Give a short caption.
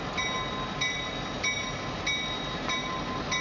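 Lackawanna 664 EMD F-unit diesel locomotives rolling slowly past with their engines running.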